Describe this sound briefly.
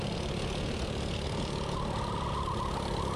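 Small go-kart engine running on a grass track.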